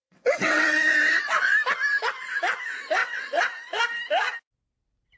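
A loud, shrill cackling laugh: a run of about nine 'ha' bursts, each rising and falling in pitch. It starts about half a second in and breaks off sharply near the end.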